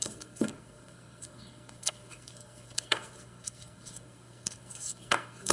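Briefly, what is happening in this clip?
Scattered soft clicks, taps and paper rustles as small magazine-paper pieces are rubbed with a glue stick and pressed down by hand, over a faint steady hum.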